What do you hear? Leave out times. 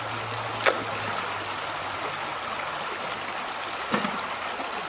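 Shallow creek rushing and rippling steadily over stones, with a few faint sharp clicks now and then.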